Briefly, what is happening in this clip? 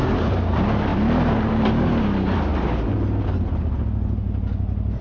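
Side-by-side UTV engine running under throttle over rough ground, its pitch wavering up and down.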